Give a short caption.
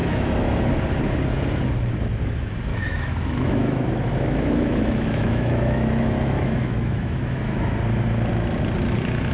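Quad bike (ATV) engine running as it is ridden, easing off and picking up again a few times.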